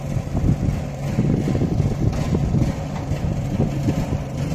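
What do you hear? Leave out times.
Steady low rumbling outdoor background noise with a faint steady low hum underneath; no voices.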